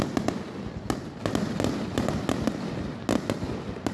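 Aerial fireworks shells bursting in a dense finale barrage: sharp bangs come several times a second at irregular spacing over a continuous rumble, with one especially loud bang about three seconds in.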